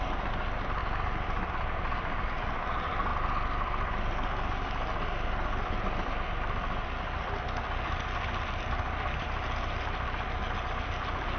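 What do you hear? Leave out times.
Model train running along the layout track.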